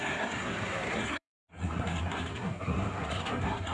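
Bus engine running, first heard from the street beside the open door, then, after a sudden gap of silence about one and a half seconds in, from inside the bus cabin as a steadier low rumble.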